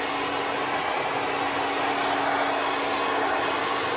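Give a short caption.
Hair dryer blowing steadily over a dog's coat: a constant rush of air with a steady hum beneath it.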